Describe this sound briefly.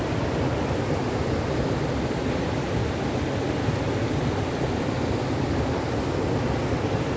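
Mountain stream running over boulders in a small cascade: a steady rush of water.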